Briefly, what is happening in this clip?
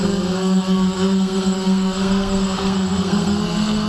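X650 V8 octocopter's electric motors and propellers, heard from the camera mounted on the craft.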